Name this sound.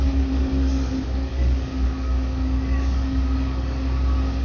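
truck engine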